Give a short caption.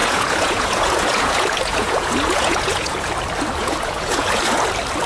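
Water lapping, with wind.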